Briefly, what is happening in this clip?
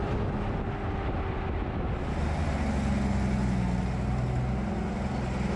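Off-road jeep's engine running while driving, heard from inside the cabin, with a steady hum and rumble.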